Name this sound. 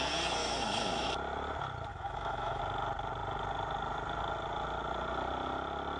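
motorcycle engine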